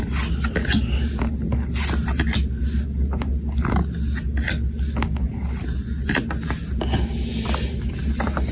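A stack of Pinnacle baseball cards being flipped through by hand: faint, irregular soft clicks and scrapes as each card slides off the front of the stack and onto the back, over a steady low hum.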